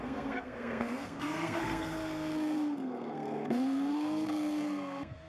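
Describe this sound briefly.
Hill-climb race car engines revving hard, their pitch climbing through the gears and dropping as they lift off for corners, in several short runs cut together; one is a BMW E30 Touring rally car.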